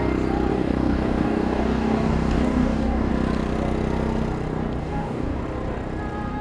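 City street traffic: a motor vehicle's engine running close by, its low hum swelling about two and a half seconds in and easing off later.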